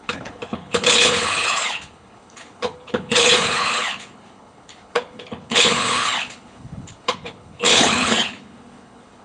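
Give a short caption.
A power impact wrench spinning off the wheel's lug nuts.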